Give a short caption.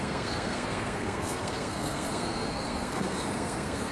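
Steady outdoor background noise at a riverside, with several faint, short, high-pitched chirps coming and going.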